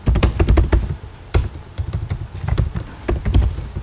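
Typing on a computer keyboard: irregular key clicks, with one louder stroke about a second in.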